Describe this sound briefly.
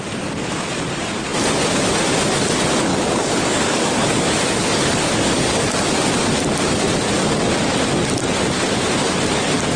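Wind rushing over the action-camera microphone, mixed with skis running over packed snow on a fast downhill run.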